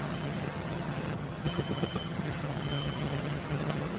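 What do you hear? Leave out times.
Potato conveyor and piler equipment running: a steady loud mechanical rumble and rattle.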